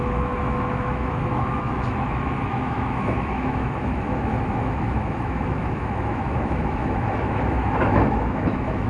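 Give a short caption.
E257 series 0-subseries electric limited express train running at speed, heard inside the carriage through the window glass: a steady rumble of wheels on rail with a faint whine that comes and goes and a few sharp clicks.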